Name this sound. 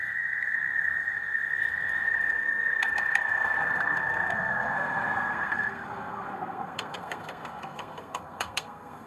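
animal trill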